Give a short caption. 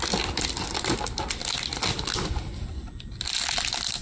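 A cardboard blind box being opened and the foil blind bag inside pulled out and torn open: scattered crackles and clicks.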